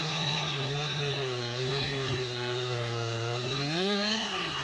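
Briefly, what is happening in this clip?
Stihl MS 271 two-stroke chainsaw cutting through a fallen log under load, its engine pitch sagging and recovering as the chain bites.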